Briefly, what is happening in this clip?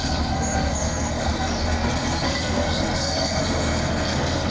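Shantui SD16F crawler dozer working up close: its diesel engine running steadily, with the steel tracks squealing high-pitched and clanking without a break.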